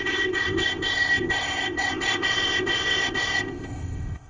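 Pair of newly fitted Roots Megasonic electric car horns honking in a quick run of short and longer blasts, two close pitches sounding together, stopping about three and a half seconds in.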